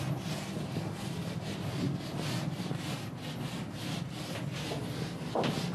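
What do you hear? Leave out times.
Whiteboard eraser rubbing marker writing off a whiteboard in quick, repeated back-and-forth strokes. A few sharper knocks stand out.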